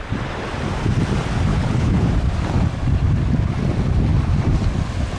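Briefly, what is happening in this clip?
Wind buffeting the microphone in irregular gusts, over the steady wash of small lake waves breaking on the shore.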